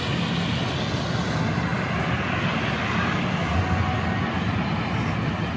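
Steady vehicle noise, a low rumble under a rushing hiss that swells and fades around the middle.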